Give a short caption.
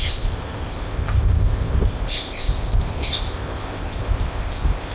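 Small birds singing and calling.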